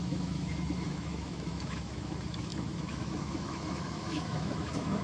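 A steady low rumble of a running engine, with a few faint high clicks over it. It starts abruptly after half a second of silence.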